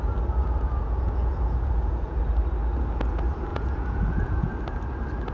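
Wind buffeting the phone microphone over the steady hum of distant vehicles, with a faint whine that slides down in pitch early on and rises again later, as from a passing train or car.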